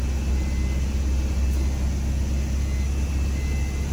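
Ashok Leyland AVTR 2825 tipper's 5.7-litre four-cylinder diesel engine running steadily while the truck is under way, a deep, even low drone heard from inside the cab.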